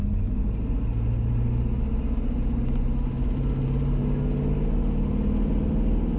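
LS-swapped 1975 GMC K15 4x4 pickup under way, its 5.3 L V8 out of a 2001 Suburban running steadily. The engine note rises a little about half a second in and then holds, over a steady low road rumble.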